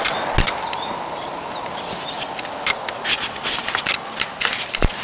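Irregular sharp clicks and knocks over a faint hiss, with two louder thumps, about half a second in and near the end.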